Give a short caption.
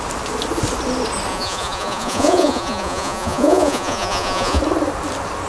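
Racing pigeons cooing in a loft: a run of low, rising-and-falling coos.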